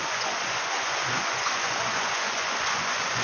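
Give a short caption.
A steady, even hiss like rain or running water.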